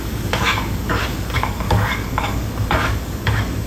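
A plastic spatula scraping and stirring grated apple frying in ghee in a non-stick frying pan, in short strokes about two a second.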